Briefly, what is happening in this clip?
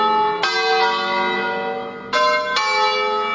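Church bells of an eight-bell ring in C, cast by Luigi Cavadini in 1925, rung by hand.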